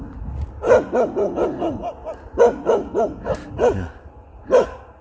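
Jindo dogs giving a string of short whines and yelps, with breathy panting between them.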